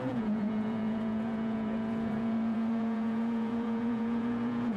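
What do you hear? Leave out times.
Ford Fiesta R2 rally car's naturally aspirated 1.6-litre four-cylinder engine running hard at high revs under full throttle, heard from inside the cabin.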